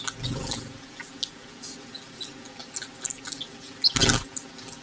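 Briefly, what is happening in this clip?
Eurasian tree sparrows pecking seed from plastic feeder cups, with scattered light taps and ticks, rain dripping and a few brief chirps.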